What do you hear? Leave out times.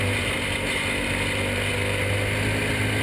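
Onboard sound of a junior champ racing kart's small engine running hard at racing speed. Its pitch shifts a little up and down through the corners.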